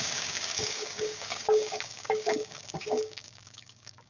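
Seared beef cubes sizzling in a hot frying pan, the sizzle fading away as they are scraped off into a pot of broth. A spatula knocks and scrapes against the pan a few times, with short ringing tones.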